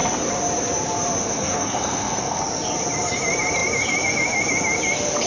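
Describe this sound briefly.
Insects buzzing steadily at a high pitch in the tree canopy.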